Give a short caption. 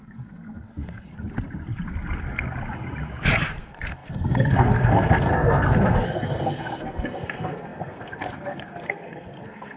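Scuba divers' exhaled bubbles from their regulators, gurgling and rushing underwater in repeated surges.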